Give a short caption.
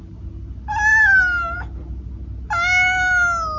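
Domestic cat meowing repeatedly.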